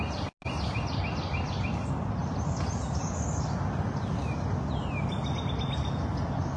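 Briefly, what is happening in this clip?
Wild songbirds calling outdoors.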